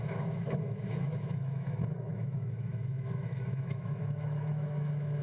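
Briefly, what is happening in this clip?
A Scorpion automated side-loader refuse truck's engine and hydraulics run steadily through a packer cycle.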